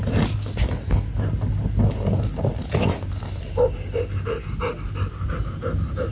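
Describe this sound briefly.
Labrador retriever digging in dry, stony dirt, its paws scratching and scattering earth.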